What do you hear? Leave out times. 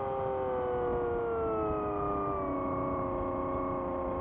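Electric motor and propeller of a small flying-wing model plane, heard from on board. It runs at a steady high throttle with a whining tone over a strong hiss.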